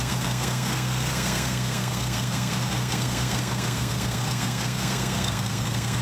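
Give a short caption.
De Havilland Mosquito's twin Rolls-Royce Merlin V12 engines idling with propellers turning.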